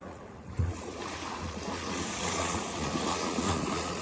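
Water splashing and rushing along a kayak's hull as it is pushed off from the shore into the river, starting suddenly, with a low thump about a second in.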